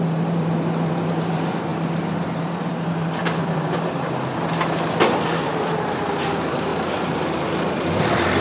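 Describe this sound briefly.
Assembly-line machinery noise.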